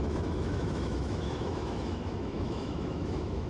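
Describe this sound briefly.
R62A subway train pulling away.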